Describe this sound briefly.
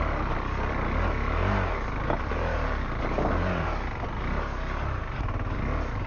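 KTM 390 Adventure's single-cylinder engine running and revving up and down as the motorcycle works over a rocky dirt trail, under a heavy low rumble with scattered sharp knocks from the rough ground.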